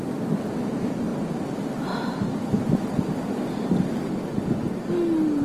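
Wind rumbling on the microphone over the wash of the ocean, with a couple of low knocks in the middle. Near the end a person gives a short falling hum.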